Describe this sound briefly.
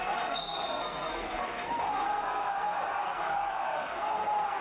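Basketball game sound in a large hall: a ball dribbled on the hardwood court over a steady mix of voices from players and benches.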